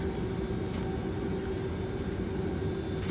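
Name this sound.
airliner engine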